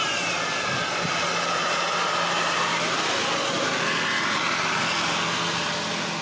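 Engine noise of a distant motor passing by, growing louder to a peak about three and a half seconds in and then fading, over a steady low hum.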